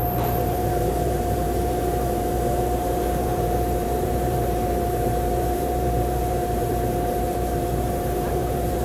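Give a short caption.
Sandblasting in a Rayzist 2034 VXA sandcarving cabinet: the blast nozzle hisses with compressed air and abrasive as it etches a masked wine glass.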